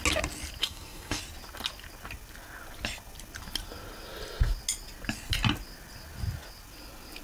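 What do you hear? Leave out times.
Two people slurping and chewing spicy instant noodles close to the microphone: irregular wet smacks, slurps and small clicks.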